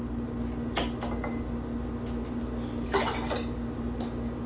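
Lemon juice poured into a metal jigger and the jigger tipped into a glass: faint liquid trickle and a few light clicks and clinks, the clearest a little after three seconds in, over a steady low hum.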